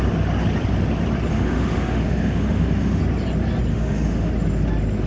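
Steady low engine drone and road noise of a moving vehicle, heard from inside it.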